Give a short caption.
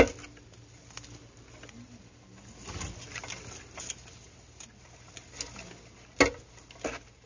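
Sharp taps and clicks from handling long metal feeding tweezers in the enclosure, with soft rustling.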